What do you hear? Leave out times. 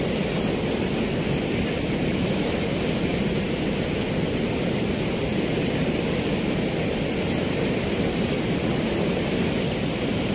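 Steady, unbroken rush of river water pouring through a weir.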